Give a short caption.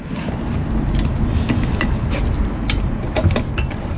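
Socket ratchet clicking in short runs as it works the bolts on a siren's metal shutter control box, with some rasping metal-on-metal rubbing.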